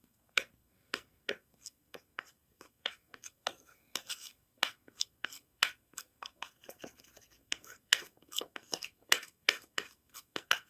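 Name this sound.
spoon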